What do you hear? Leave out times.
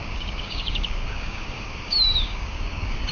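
Small finches calling: a few quick, rattling trills and some short, down-slurred chirps, high-pitched and fairly faint.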